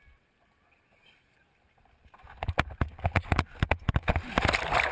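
Water splashing and slapping right at the camera, with many sharp slaps over a churning rush. It starts about two and a half seconds in and grows louder toward the end.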